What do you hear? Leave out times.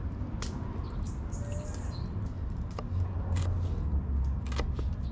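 Kitchen knife cutting onion and herbs on a wooden cutting board: irregular taps and crunchy cuts over a steady low rumble.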